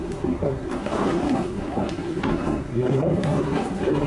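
Knife slicing and sawing through the tape and wrapping of a parcel: quiet, irregular scraping and scratching strokes.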